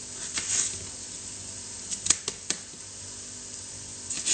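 Kitchen knife slicing a yellow bell pepper on a plastic cutting board: crisp cuts and taps of the blade on the board, a couple about half a second in, a few more around two seconds in, and a quick cluster near the end. A steady sizzle from a frying pan runs underneath.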